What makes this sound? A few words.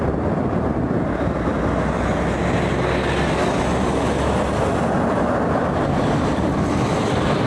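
jet engine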